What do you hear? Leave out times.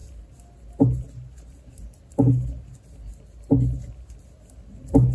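Metal knitting needles working purl stitches in wool yarn.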